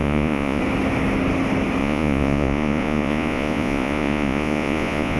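Steady rush of wind and sea water streaming past a moving ship's hull, with the ship's engine humming low and even underneath, and wind buffeting the microphone.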